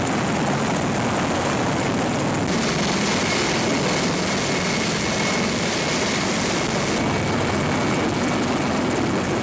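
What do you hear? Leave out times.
CH-53E Super Stallion helicopter running at close range: loud, steady rotor and turboshaft engine noise.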